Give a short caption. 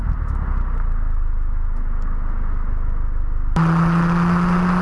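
Ford Fiesta ST's turbocharged 1.6-litre four-cylinder with a Bull-X 76 mm exhaust, heard from inside the cabin: revving hard under full throttle.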